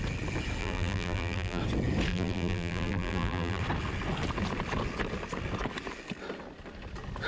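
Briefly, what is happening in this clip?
Fat bike riding along a trail.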